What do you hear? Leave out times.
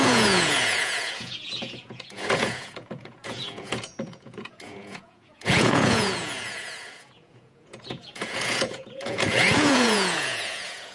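Bare two-stroke chainsaw engine running.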